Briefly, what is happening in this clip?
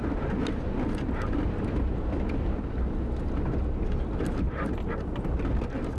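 Suzuki Jimny driving slowly along a rutted, muddy dirt track, heard from inside the cab: a steady low engine and tyre rumble with frequent knocks and rattles as the body and suspension take the bumps.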